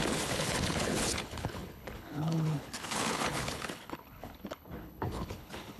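Newspaper packing rustling and crumpling as hands dig through a shipping box, in two noisy bursts, the first and longest at the start. A short low hum comes near the middle, and after that the handling goes quieter with a few light clicks of plastic deli cups.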